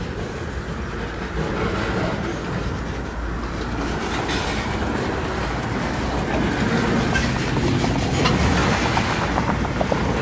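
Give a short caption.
Freight cars rolling past close by: a steady rumble of steel wheels on rail.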